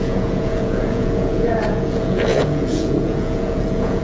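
Steady hum with two constant tones over low rumbling background noise.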